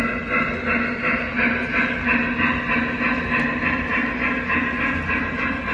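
Model train cars rolling along the track over a steady low hum, with a regular clicking of about four a second.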